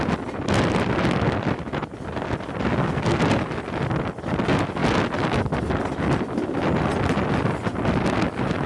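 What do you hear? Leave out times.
Wind buffeting a microphone held out of a moving train's carriage window, over the running noise of a train hauled by two steam locomotives.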